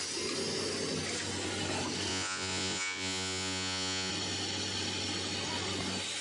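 Two sharp, hard knocks about half a second apart, near the middle, as a large tractor tyre is handled and laid down, with a lighter knock just before. A steady low hum runs underneath.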